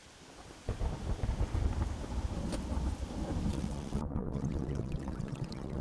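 Thunder over steady rain: a loud, low rumble breaks in suddenly about half a second in and keeps rolling.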